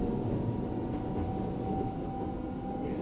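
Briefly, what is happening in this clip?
Osaka Municipal Subway 66 series train running, its Mitsubishi IGBT inverter-driven traction motors whining in several slowly shifting tones over a steady rumble of wheels on rail.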